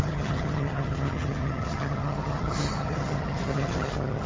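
Heavy wrecker truck's engine running steadily at an even pitch. A brief hiss comes near the middle and a single knock about four seconds in.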